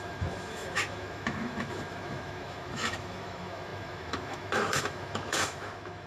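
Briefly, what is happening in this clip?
Scattered light clicks and taps of small objects handled on a work table.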